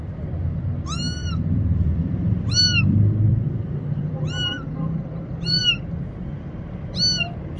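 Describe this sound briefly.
A kitten meowing over and over.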